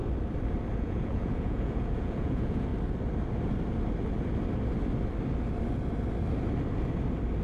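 Steady wind rush and engine drone of a BMW GS Adventure motorcycle cruising at about 96 km/h, heard from on the bike.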